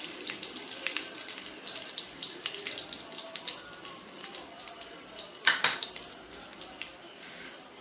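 Hot oil sizzling faintly in a kadai with a tempering of mustard seeds, urad dal, dried red chilli, curry leaves and asafoetida powder, the mustard seeds spluttering in scattered small pops. The sizzle slowly dies down, with a louder crackle about five and a half seconds in.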